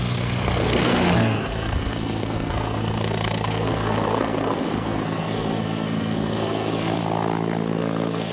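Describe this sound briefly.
T129 attack helicopter's rotor and twin turboshaft engines running steadily at close range, with a high engine whine over the rotor's low tones.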